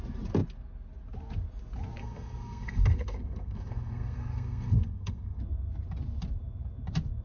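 A car's power window motor whirring for about three seconds, starting near one and a half seconds in, with knocks in the cabin, the loudest about two and a half and four and a half seconds in.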